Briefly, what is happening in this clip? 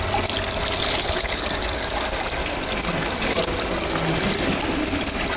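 Screw press dewatering: pressed-out water trickles and drips from the screen drum into a collecting pan, over a low steady hum from the press.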